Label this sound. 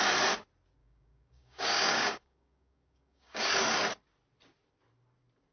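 power tool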